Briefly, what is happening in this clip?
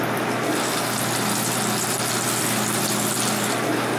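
Hot oil sizzling and crackling in a small cast-iron pot as a flour-dredged piece of food is dropped in to deep-fry.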